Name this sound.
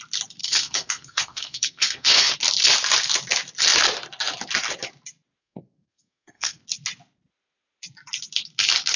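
foil wrapper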